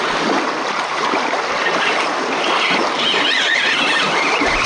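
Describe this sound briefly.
Steady rush of a fast, shallow river running over stones.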